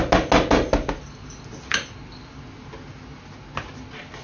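Small ink pad tapped rapidly against a clear stamp to ink it, about five or six sharp taps a second, stopping about a second in, with one more tap near two seconds.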